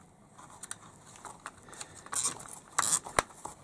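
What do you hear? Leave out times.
A nylon cable tie being fitted round a plastic toy excavator arm: scattered light clicks and handling noise.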